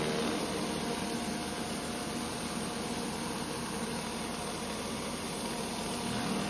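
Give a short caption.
Pressure washer spraying greasy, hydroxide-treated concrete: a high-pressure water jet hisses with the machine's engine-driven pump running steadily beneath.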